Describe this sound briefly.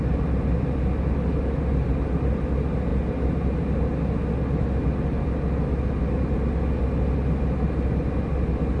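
Steady low drone of an airliner cabin in cruising flight.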